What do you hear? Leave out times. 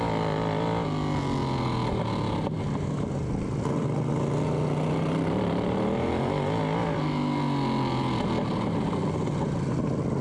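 Racing lawn mower's engine heard from on board, running hard at race speed. Its pitch rises and falls over and over as the driver accelerates and backs off around the dirt track.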